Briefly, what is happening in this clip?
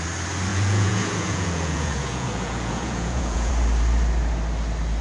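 Road traffic: a motor vehicle's engine and tyre noise swells as it passes.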